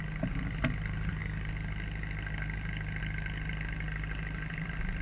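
Engine running steadily with a low, even hum aboard a fishing boat, with a brief click about half a second in.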